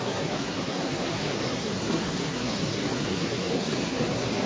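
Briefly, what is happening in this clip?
Ocean surf breaking on a sandy beach, a steady rushing noise with some wind on the microphone.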